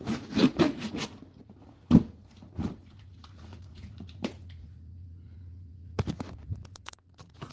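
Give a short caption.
Cardboard shipping box and plastic wrapping being torn and crinkled open by hand, in irregular bursts of ripping and rustling.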